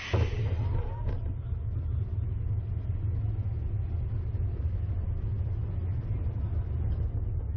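Vekoma family coaster train rolling along its steel track: a steady low rumble of the wheels. A short hiss comes at the very start, and another lasting about a second comes near the end.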